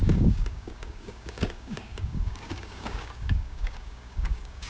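Cardboard box flaps being pushed open and Hot Wheels blister-card packages being handled: low knocks in the first half second, then light scattered clicks and rustles of plastic and card.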